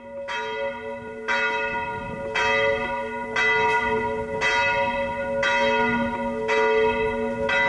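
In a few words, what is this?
church bell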